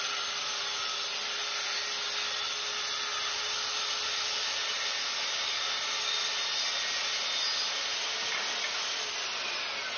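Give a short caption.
SKIL circular saw ripping a plywood board lengthwise, the blade cutting steadily through the wood, with a vacuum drawing the dust off through a hose on the saw's dust port.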